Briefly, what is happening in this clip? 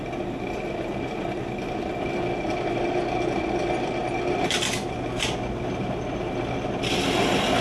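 Drill press running with a hole saw grinding its way into a thick plate.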